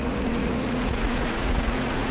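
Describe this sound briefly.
FPV quadcopter's brushless motors and propellers, picked up by the onboard camera microphone: a loud buzzing whine whose pitch rises and falls with the throttle, over heavy wind rush.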